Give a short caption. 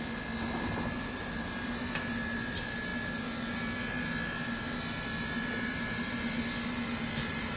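Standing steam locomotive No. 148 under steam.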